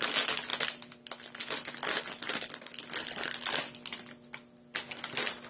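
Plastic snack bag crinkling as it is worked open by hand, in a run of crackly bursts over about four seconds and one more short burst about four and a half seconds in.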